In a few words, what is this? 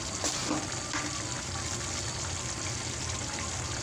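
frying pan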